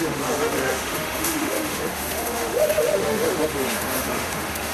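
Indistinct men's voices talking in the background over a steady low rumble.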